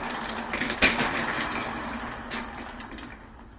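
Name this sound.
handling objects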